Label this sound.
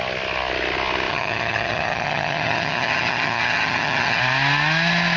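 chainsaw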